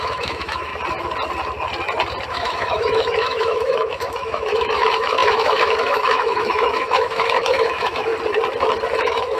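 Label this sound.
toy motor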